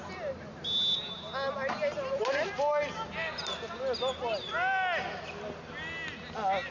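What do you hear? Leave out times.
Outdoor soccer match sound: players shouting to each other across the field, with a few sharp thumps of a ball being kicked.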